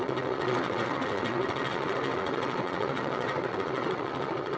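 Drill press running with a large twist drill cutting into a brass valve block, drilling out the remains of a broken steel fitting. A steady motor hum sits under a fast, even chatter from the cut.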